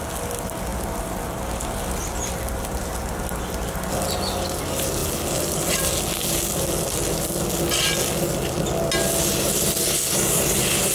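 Muskrat meat sizzling in a cast-iron skillet over a campfire. The sizzle gets louder in the second half as a spatula presses and turns the pieces, with a few sharp scrapes or clicks.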